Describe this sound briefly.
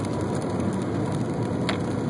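Steady road and rain noise inside a moving car's cabin.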